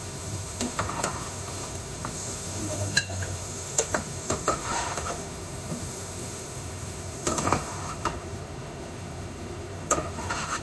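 Spatula scraping and clinking against a nonstick pan in irregular strokes as sautéed broccoli is scooped out onto a plate, over a faint steady sizzle from the hot pan.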